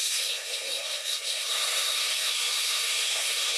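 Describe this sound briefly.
Drill press with a large twist bit cutting through thick steel plate: a steady, loud grinding hiss with a faint wavering squeal as the bit throws curled chips.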